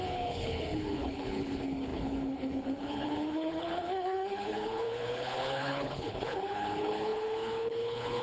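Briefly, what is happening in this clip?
Mazda 787B's four-rotor R26B Wankel rotary engine heard from on board.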